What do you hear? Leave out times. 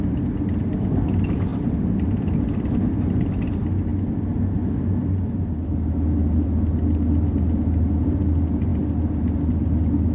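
Running noise of an ICE 3 high-speed electric train heard from the front passenger seats.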